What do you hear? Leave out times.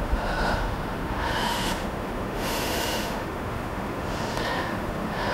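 A person breathing audibly, about five soft breaths over a faint steady hiss.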